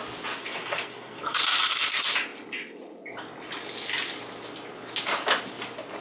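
A giant water bug's hard shell being bitten and chewed, crunching in a few short bursts, the longest and loudest about two seconds in.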